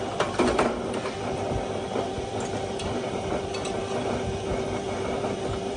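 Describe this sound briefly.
Hydraulic forging press running with a steady hum, with metal clanks and knocks as hot steel pieces are struck in the die and handled with tongs; the louder knocks come in clusters several times.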